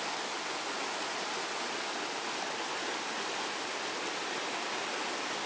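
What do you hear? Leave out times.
Seasonal creek in flood after heavy rain, its churning muddy white water rushing steadily.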